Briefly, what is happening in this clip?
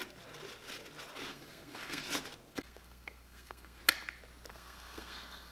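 Stiff brush scrubbing a leather boot with saddle soap.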